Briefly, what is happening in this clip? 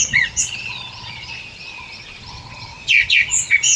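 Groundscraper thrush singing.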